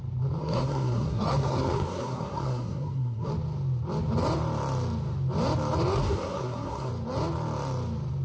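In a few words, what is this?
car engine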